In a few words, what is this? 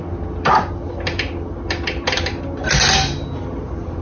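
fry cutter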